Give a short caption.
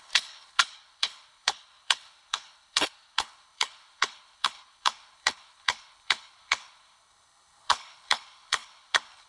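A hatchet strikes the top of a wooden stake over and over, driving it into the ground.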